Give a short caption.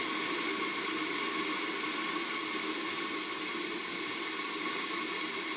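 Ideal Praktik 40 plasma cutter at 30 amps cutting into an 8 mm copper bar.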